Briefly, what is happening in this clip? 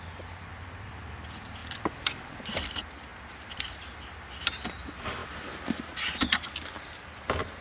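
Small clicks and rustles of hands working a thin wire into plastic crimp-shrink butt connectors.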